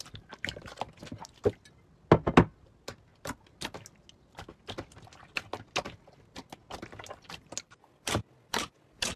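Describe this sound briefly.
Hands squishing and poking slime, making a run of small wet clicks, pops and crackles.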